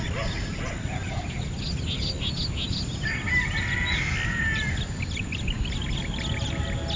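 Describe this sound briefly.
Birds chirping outdoors: many short high chirps.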